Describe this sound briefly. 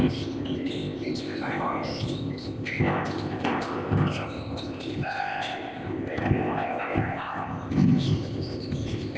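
Live basketball game: the ball bouncing and dribbled on a hardwood court, many short knocks, over voices of players and spectators that carry no clear words.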